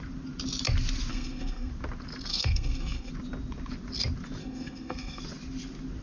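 Carving knife slicing along the edges of a wooden block: three short, crisp cuts spread over a few seconds, chamfering off the block's sharp edges.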